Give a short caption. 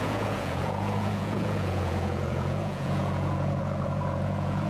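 A four-wheel drive's engine revving up and down as it churns through deep mud ruts, with mud and water splashing under the tyres.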